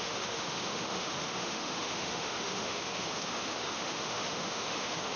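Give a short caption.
A steady, even hiss of noise with faint scattered ticks through it, unchanging in level throughout.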